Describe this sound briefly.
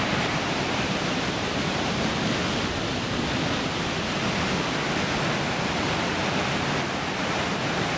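Tall alpine waterfall cascading down a rock face, a loud, steady rush of white water heard close up.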